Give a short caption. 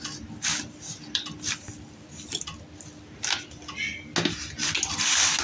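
Scattered light clicks and knocks of a thin plastic container being handled and turned over onto a ceramic plate to release a microwave-baked brownie.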